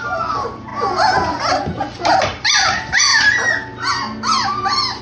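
A young Shepsky puppy whining and yelping: a long falling whine, then a string of short high-pitched cries one after another, loudest about two to three seconds in.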